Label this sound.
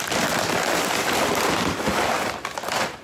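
packaging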